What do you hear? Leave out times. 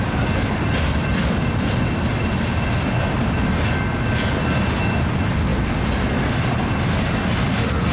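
Double-stack intermodal train's loaded well cars rolling past: a steady, loud wheel-and-rail rumble with scattered clicks of wheels over rail joints and a faint, steady high-pitched whine above it.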